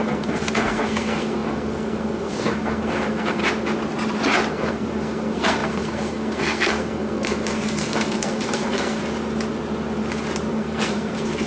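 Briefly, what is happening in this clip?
Camera packaging being unboxed by hand: a cardboard box and inner trays opened, and accessories in plastic bags set down on a wooden table, giving scattered taps, knocks and rustles over a steady low hum.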